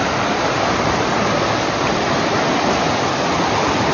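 Spring water welling up from underground and churning in a turbulent boil: a steady, even rushing.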